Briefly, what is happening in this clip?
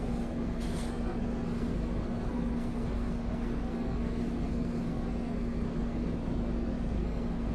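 Scania K230UB city bus's five-cylinder diesel engine idling steadily while the bus stands at a stop, heard from inside the passenger cabin as an even hum.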